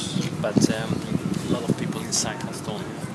Monte Alegre, Valparaíso, Chile - ghost
restaurant owner talking about hearing ghost
Región de Valparaíso, Chile, 3 December 2014, ~15:00